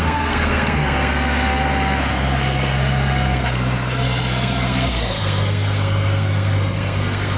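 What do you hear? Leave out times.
A small ferry boat's engine runs steadily under way.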